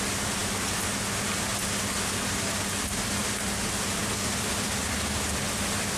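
Heavy summer rain falling steadily, a dense even hiss with a few sharper drop ticks about two and a half seconds in, under a faint steady low hum.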